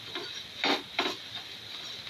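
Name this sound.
spatula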